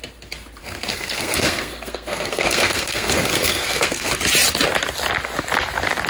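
Plastic dog-treat bags crinkling and rustling as they are handled, faint at first and busier from about two and a half seconds in.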